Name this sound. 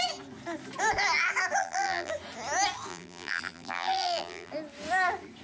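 baby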